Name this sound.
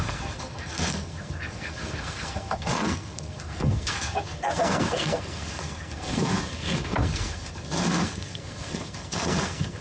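shoveling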